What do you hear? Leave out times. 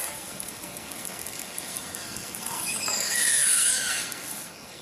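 Hydrophone recording of a pod of orcas under sea ice, played back over a hall's speakers. Rapid echolocation clicks run over a steady hiss, with falling, many-harmonic calls.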